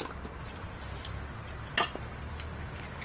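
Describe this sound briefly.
A few scattered sharp clicks and light knocks.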